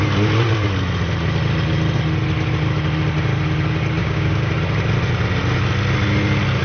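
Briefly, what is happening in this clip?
1984 Yamaha Phazer snowmobile's 485cc two-stroke twin idling steadily.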